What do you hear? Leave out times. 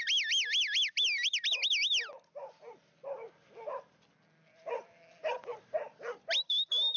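Shepherd's whistled commands to working sheepdogs.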